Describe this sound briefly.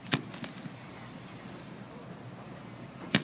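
Fireworks display: aerial shells bursting with sharp bangs.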